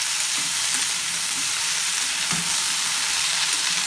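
Amaranth stems and potato pieces sizzling in hot mustard oil in a wok, stirred and turned with a spatula: a steady frying hiss with soft scrapes of the spatula now and then.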